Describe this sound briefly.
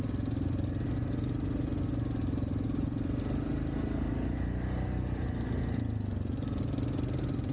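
ATV engine running on the trail.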